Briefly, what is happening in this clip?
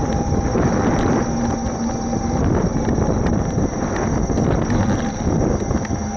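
Gotway MSuper2 electric unicycle riding at a steady speed: wind rushing over the mounted camera's microphone, a faint steady hub-motor whine, and knocks where the wheel rolls over bumps and joints in the pavement.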